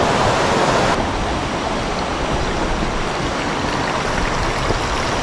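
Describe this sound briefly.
Ocean surf: a steady rush of breaking waves.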